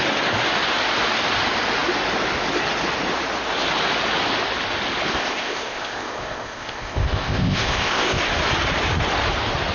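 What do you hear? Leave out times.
Ocean surf.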